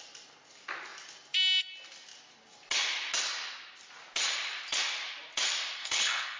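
Shot-timer start beep, then a fast string of seven sharp shots from a Tokyo Marui Hi-CAPA 5.1 gas-blowback airsoft pistol, each followed by a short metallic ring as the BBs strike steel target plates.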